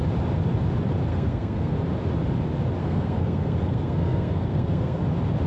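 Steady road noise inside a car's cabin at motorway speed: a low, even rumble of tyres and engine.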